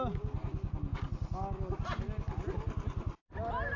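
Royal Enfield motorcycle engine idling with an even low pulse of about ten beats a second, with voices over it. A held tone stops just after the start. The sound cuts out briefly near the end and chatter follows.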